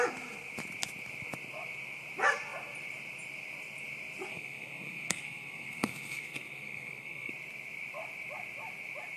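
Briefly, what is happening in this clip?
Coyotes calling in the distance.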